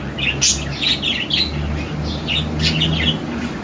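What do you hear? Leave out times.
Caged budgerigars chirping in many quick, short, high calls.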